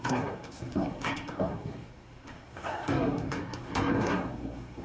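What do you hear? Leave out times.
Hand-tool work on an electric dryer's power terminal block: a screwdriver, terminal screws and wire ring terminals clicking, scraping and knocking irregularly against the sheet-metal back panel as the power cord's wires are fastened.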